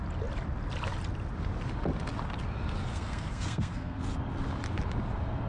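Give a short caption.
Steady low rumble of wind and water around a fishing kayak.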